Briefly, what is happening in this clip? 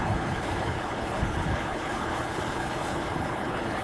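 A motor running steadily.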